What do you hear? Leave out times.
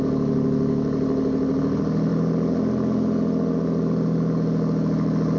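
Toyota Supra's turbocharged straight-six running through a new 4-inch exhaust, recorded at the tailpipe. It holds steady at engine speeds that step up and down a few times.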